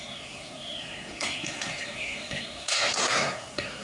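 A few sharp metal clicks and knocks from a hand tool tightening the shift rod bolt inside an outboard's lower leg. A louder clatter and scrape comes about three seconds in, as the tool comes away from the bolt.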